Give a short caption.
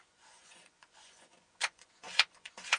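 Pneumatic brad nailer firing several single shots into plywood, each a sharp snap.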